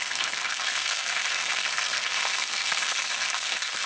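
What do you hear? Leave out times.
Chicken drumsticks frying in a pan of hot oil.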